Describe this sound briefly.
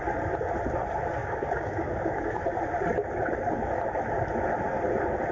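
Steady, muffled underwater noise of a swimming pool, picked up by a submerged camera, with a few faint ticks.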